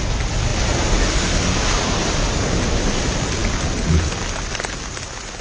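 A huge mass of burning wooden matchsticks: the fire burns with a dense, steady rushing noise that dies down over the last second or so.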